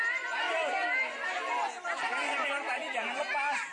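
A group of schoolchildren chattering, many voices overlapping with no single clear speaker.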